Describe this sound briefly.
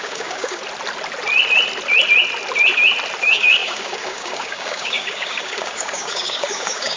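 A small songbird calls over a steady background hiss.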